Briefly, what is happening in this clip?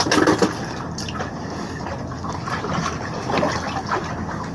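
Water lapping and sloshing against a small fishing boat. Several sharp knocks and clicks come through.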